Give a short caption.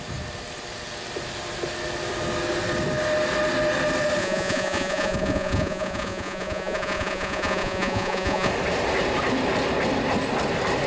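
An electric freight locomotive passes close by.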